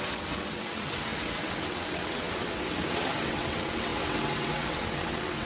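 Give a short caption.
Large multirotor agricultural spraying drone's propellers humming steadily, the pitch drifting slightly as it flies and sprays.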